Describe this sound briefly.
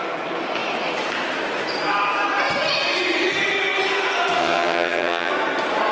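Futsal ball being kicked and bouncing on a hard indoor court floor now and then, under continuous shouts and calls from players and spectators that echo around the sports hall.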